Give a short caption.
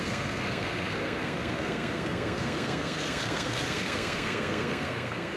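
Sea waves washing over a rocky shore.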